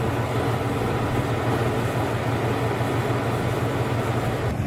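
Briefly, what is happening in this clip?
Concrete paving machinery running steadily: the engine of a slipform paver working alongside a concrete mixer truck.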